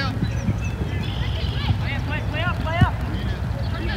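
Soccer field ambience: low wind rumble on the microphone, a quick series of short repeated calls from distant voices, and a single sharp thump about three seconds in.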